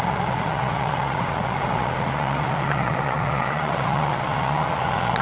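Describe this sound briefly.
An engine running steadily, with a low hum that shifts a little in pitch a couple of times, under a steady hiss.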